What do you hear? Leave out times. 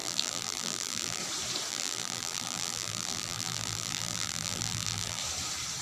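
Eating sounds: fingers mixing and squishing rice with pumpkin curry on a steel plate, with soft chewing, over a steady background hiss.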